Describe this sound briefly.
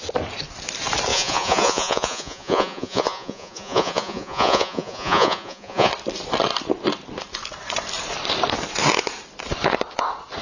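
Mouthfuls of fluffy freezer frost crunched and chewed close up, in quick, crisp crunches with brief pauses, along with the squeak and crumple of the frost block squeezed and broken apart by hand.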